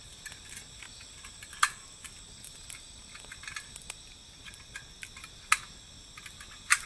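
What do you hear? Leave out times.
Crickets chirring steadily at night in several high, even tones.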